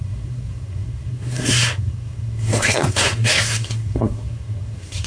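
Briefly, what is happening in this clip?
Paper rustling as a picture-book page is handled and turned: a few soft rustles.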